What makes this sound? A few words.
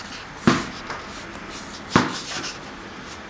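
knock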